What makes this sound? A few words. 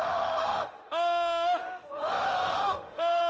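crowd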